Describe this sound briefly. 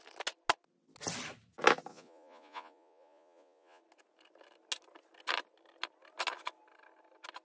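Bar clamps clicking and clattering as they are set and tightened around a glued stack of wooden blocks: many scattered sharp clicks and knocks.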